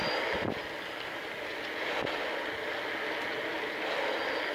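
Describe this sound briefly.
Steady rolling and wind noise of a bicycle ride picked up by an action camera.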